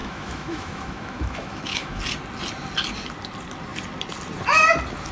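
A Boston Terrier crunching and chewing a dry snack, a few crisp crunches, then a toddler's short high-pitched squeal near the end.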